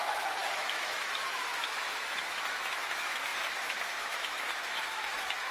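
Steady rush of flowing water in a rocky mountain stream.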